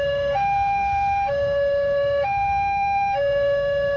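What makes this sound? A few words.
crossing alarm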